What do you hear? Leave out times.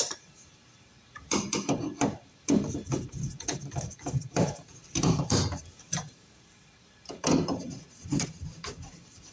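Electrical wires being bent and worked into an electrical box by hand: irregular rustling, scraping and clicking in short bursts with pauses between.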